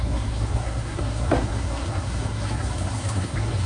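Stuffed puris deep-frying in hot oil in a kadai, the oil bubbling and sizzling steadily around them, with a single sharp tap about one and a half seconds in.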